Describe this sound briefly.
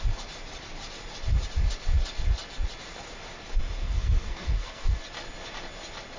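Hand rubbing and wiping softened black acrylic paint off the glass of a mirror, a series of irregular rubbing strokes with short pauses between them.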